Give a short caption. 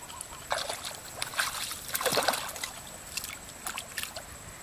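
Hands splashing and sloshing in shallow muddy paddy water while groping in the mud for fish.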